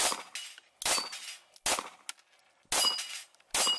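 Pistol shots fired at a steady pace, five in about four seconds, about one a second, at steel plate targets in a timed string. Each shot is followed by a fainter sharp ping as the steel plate is struck.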